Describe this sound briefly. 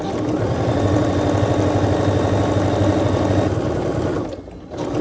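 Computerized sewing machine stitching a seam through quilt fabric at a steady speed, in two runs.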